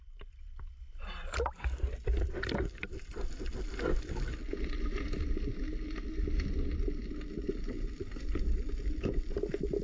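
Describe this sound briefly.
Muffled underwater sound of a night spearfishing dive.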